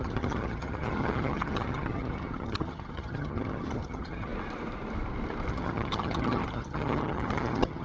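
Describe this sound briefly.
Mountain bike ridden at speed down a loose gravel and stone singletrack: continuous tyre crunch and rumble over the stones, with frequent clicks and rattles from the bike.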